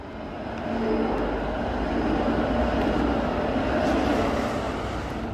Soundscapes > Urban
Tram passing Recording 4
Rail, Tram